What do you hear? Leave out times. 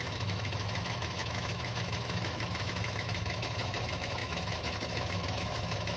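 Wilesco toy live-steam engine running steadily with a fast, even mechanical beat, fired by solid-fuel tablets and driving the workshop's belts and line shaft.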